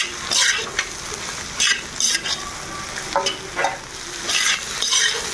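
Chicken and vegetables coated in sauce stir-frying over high heat in a kadai: steady sizzling, with a metal slotted spatula scraping and tossing against the pan about every half second to a second.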